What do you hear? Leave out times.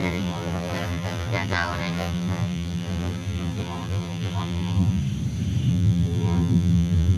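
Plant stems and palm fronds being hacked with a blade.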